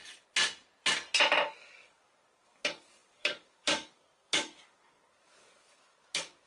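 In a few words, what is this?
hammer on anvil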